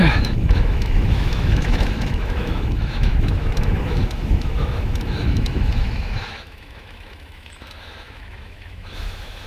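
Mountain bike rolling fast down a gravel and dirt trail: tyres crunching over loose stones, the bike rattling and wind buffeting the action camera's microphone. About six and a half seconds in it drops suddenly to a quieter, steady rolling rumble.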